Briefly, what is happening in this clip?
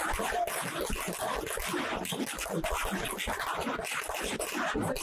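A string of firecrackers crackling, many small pops in quick irregular succession.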